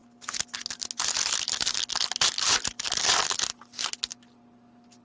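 Foil trading-card pack being torn open and crinkled in the hands: a dense crackling rustle that stops about four seconds in.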